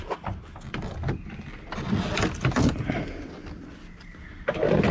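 Plastic interior trim being handled: a sharp click at the start as the A-pillar speaker connector is unplugged, scattered light clicks and knocks, and a louder plastic clatter near the end as the loose pillar trim panel is moved.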